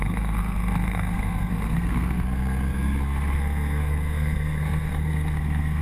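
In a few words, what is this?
motorcycle engine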